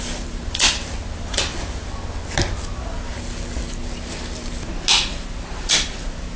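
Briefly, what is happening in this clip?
Gloved hands kneading minced meat and onion for kebab in a stainless steel bowl: wet squelching, with sharp slaps of the mince.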